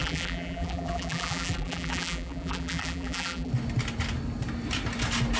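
An oiled hand patting the top of a loaf of bread dough, a run of soft, irregular slaps and taps.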